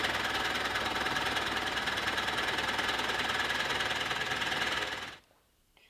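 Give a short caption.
Drill press running steadily with a large bit boring into cherry wood, a motor hum with a rattling cut.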